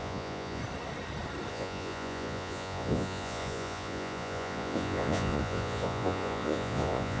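Amtrak Amfleet passenger cars passing at speed: a steady rumble of wheels on the rails that grows louder about four and a half seconds in, with scattered knocks and a few brief high hisses.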